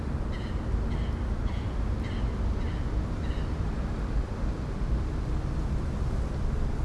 Chemin de Ceinture du Lac Inférieur, Paris, France - (362) Soundscape of Bois de Boulonge
Recording near the water - ducks, dogs, people running.
ORTF recording made with Sony D100